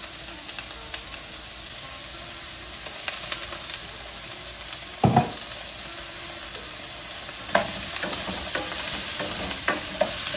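Chopped zucchini frying in oil in a pan, a steady soft sizzle. There is a single thump about halfway through, and from about two-thirds in a wooden spatula stirs the pieces, knocking and scraping against the pan.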